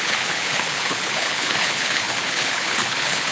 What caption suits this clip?
Slight EQ (2 DB highs and Low Cut).